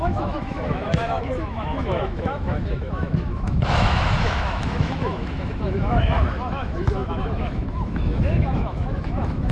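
Players' shouts and calls across a five-a-side football pitch, with a few sharp thumps of the ball being kicked, the loudest at about one, three and three and a half seconds in. A brief hiss follows the last thump.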